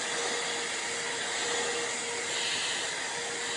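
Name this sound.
vacuum cleaner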